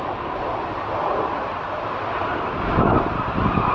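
Distant twin turbofan engines of an Embraer Lineage 1000 business jet, a steady jet rumble as it rolls out on the runway after landing. Wind buffets the microphone about three seconds in.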